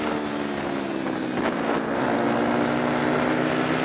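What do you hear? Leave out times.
Engine of a 125 cc four-stroke prototype racing motorcycle revving hard from an onboard camera, its pitch climbing and dropping with gear changes and braking.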